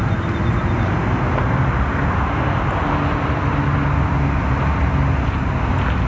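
Steady low rumble of a distant engine with a low hum, over an even outdoor hiss.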